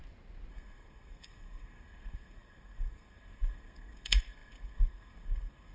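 Handling noise on a moving camera's microphone: irregular low thumps and rumbles, with a faint click about a second in and a sharp click about three and a half seconds in.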